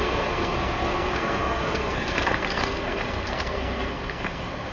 秀林鄉景美村, Hualien County - Train traveling through
At level crossing, Birds, Train traveling through, The weather is very hot
Zoom H2n MS+XY
Hualien County, Taiwan, 27 August 2014